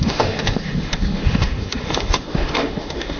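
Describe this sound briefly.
Mountain bike ridden along a forest trail: a low rumble from the tyres over the ground comes and goes in surges, with frequent sharp clicks and rattles from the bike over bumps.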